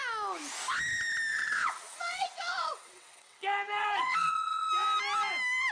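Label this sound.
reciprocating saw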